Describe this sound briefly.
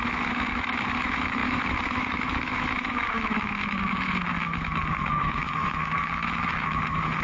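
Racing kart engine at full racing speed, recorded from an onboard camera on the kart. Loud and continuous.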